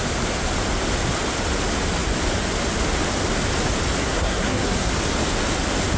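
Steady rush of a shallow river running fast over a riffle, with an uneven low rumble beneath.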